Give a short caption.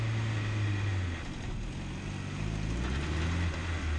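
Turbocharged Honda Civic's B-series four-cylinder engine accelerating hard through the gears, its pitch climbing and dropping back several times.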